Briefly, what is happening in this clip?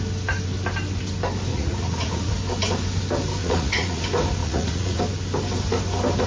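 Onions and garlic sautéing in hot oil in a pot, sizzling while a wooden spoon stirs and knocks against the pot.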